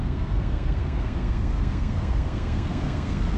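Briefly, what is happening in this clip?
Upper Yosemite Fall: a loud, steady rush of falling water.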